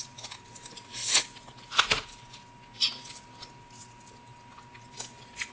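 Close-miked eating sounds from a seafood boil eaten by hand: quiet mouth and shell noises with a few short sharp clicks, the loudest about one and a half seconds in.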